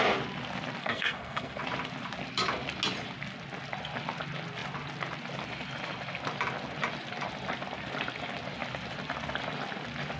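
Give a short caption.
Pork belly simmering and sizzling in its soy-sauce marinade in a metal wok.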